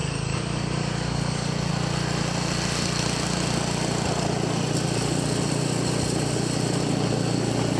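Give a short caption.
Snowblower's small gasoline engine running steadily at working speed while it throws deep snow.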